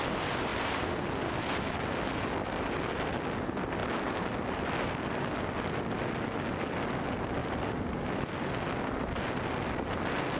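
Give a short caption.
Armattan FPV Rev2 Tilt quadcopter in flight, heard from its onboard camera: a steady whir of Tiger MT2216 brushless motors spinning Graupner 9x5 propellers, mixed with rushing wind noise.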